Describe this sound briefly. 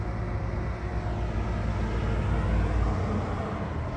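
Road traffic with heavy diesel trucks going by: engine and tyre noise rise and fade as vehicles pass.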